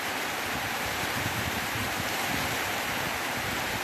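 Heavy tropical rain pouring down in a steady hiss, with a low rumble underneath.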